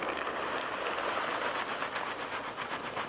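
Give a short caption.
Royal Oak charcoal hardwood pellets poured from the bag into the pellet hopper of a Traeger Ironwood XL, a dense steady rattle of pellets pattering onto the pile.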